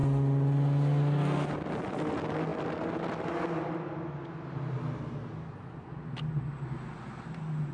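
Infiniti G35's engine droning steadily inside the moving car. About one and a half seconds in it gives way to a louder rush of road and wind noise, and the steady drone comes back near the end.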